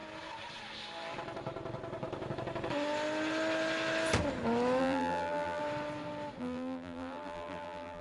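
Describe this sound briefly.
BMW E30 spinning, its engine revved hard in repeated rising and falling surges while the rear tyres screech and smoke on the tarmac.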